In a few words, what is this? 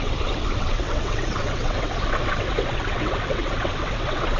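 wind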